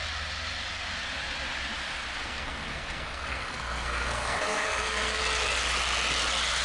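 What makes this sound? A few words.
model train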